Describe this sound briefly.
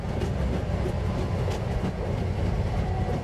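KTR700-series diesel railcar running along the line, a steady rumble of engine and wheels on the rails, with a few sharp clicks from the track.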